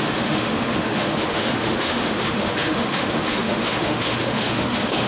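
A kraft padded mailer envelope being opened by hand: faint, quick scratchy rubbing and tearing of paper, with one sharper click about five seconds in.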